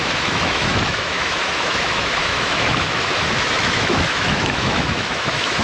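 Fast, shallow river water rushing and splashing over rocks close to the microphone, as a steady loud wash.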